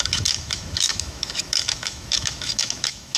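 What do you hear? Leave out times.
A pair of deer antlers rattled together by hand.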